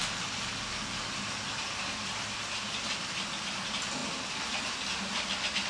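Toy electric trains running on plastic track: a steady whirring hiss of motors and wheels on the rails, with light clicking about two-thirds of the way through.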